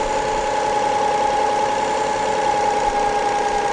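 Toyota 3.0 V6 engine idling steadily, with a steady whine over the running.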